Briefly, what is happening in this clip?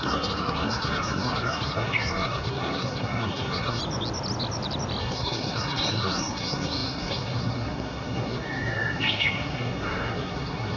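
Birds calling at dawn: many small high chirps and a lower repeated trilling throughout over a steady outdoor hush.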